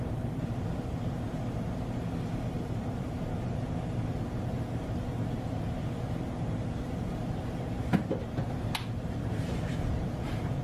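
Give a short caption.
Steady low mechanical hum, like a fan or motor.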